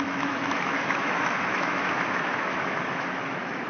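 Audience applauding in a large hall, a dense, steady clapping that eases off slightly toward the end, over a low steady hum.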